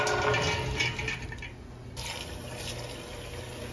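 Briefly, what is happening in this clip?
Water splashing as a pot of soaked pinto beans is drained through a plastic colander into a stainless steel sink.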